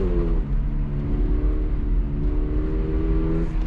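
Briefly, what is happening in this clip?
Stock Toyota GR86's 2.4-litre flat-four engine, heard from inside the cabin, being driven hard.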